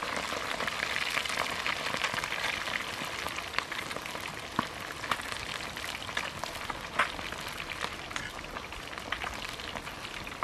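Hot oil sizzling steadily around whole fish deep-frying in a pan, with scattered sharp pops and crackles; the sizzle eases slightly toward the end.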